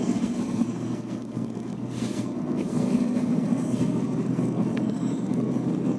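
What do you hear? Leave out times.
Coach bus driving along, heard from inside the passenger cabin: a steady low engine drone mixed with road and tyre noise.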